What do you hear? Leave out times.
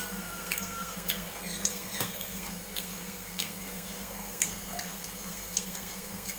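Fingers mixing rice and curry on a stainless steel plate: scattered light clicks and taps against the metal.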